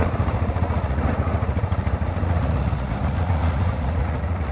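Motorcycle engine idling with a steady low pulse.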